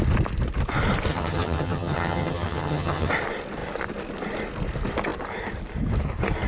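Mountain bike rolling down a rocky, stony trail: tyres crunching over loose stones and the bike rattling and clicking over the bumps, with wind noise on the microphone.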